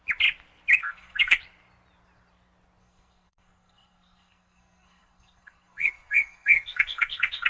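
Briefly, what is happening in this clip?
A small songbird singing the same short chirping phrase again and again.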